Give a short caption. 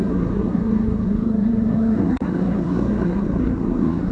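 ATV's V-twin engine running steadily under throttle, its pitch rising and dipping a little as the speed changes.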